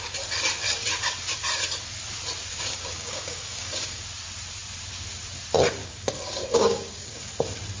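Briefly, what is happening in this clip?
Onions, ginger-garlic paste and whole spices sizzling in oil in a stainless steel karahi, stirred with a steel slotted spoon that scrapes against the pan.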